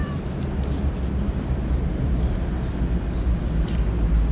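Steady low rumble of city street traffic, with a few light clicks and rustles over it.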